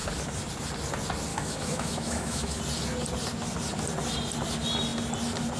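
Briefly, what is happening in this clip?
A cloth rubbing back and forth across a whiteboard, wiping off marker writing: a continuous scrubbing sound.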